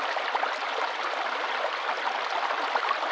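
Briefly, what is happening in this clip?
Small rocky stream flowing and splashing over stones in little cascades, a steady rush of water that does not change.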